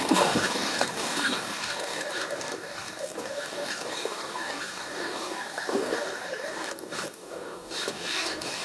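Spinning reel being cranked steadily, a continuous fine rasp of the gears and line winding, while reeling in a hooked fish on a bent spinning rod.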